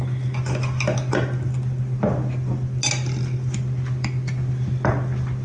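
A boning knife scraping meat and fat off a rib bone on a black walnut butcher block: a string of short scrapes and clicks, with a few sharper knocks of blade on bone and board near the end, over a steady low hum.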